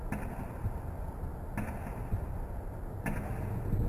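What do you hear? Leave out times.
Wire whisk stirring flour and wet ingredients in a glass bowl for naan dough.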